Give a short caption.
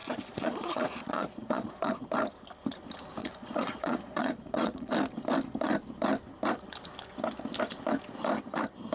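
American Bully dog licking and chewing at a chunk of ice.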